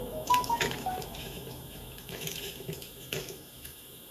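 Light clicks and taps of tweezers and small plastic and metal smartphone parts being handled, with a few short squeaks in the first second or so. The sharpest click comes about half a second in, another about three and a half seconds in.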